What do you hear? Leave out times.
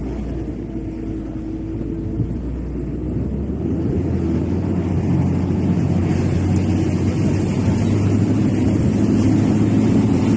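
Truck engine running hard on a rough dirt road, heard from the open cargo bed along with wind and road noise.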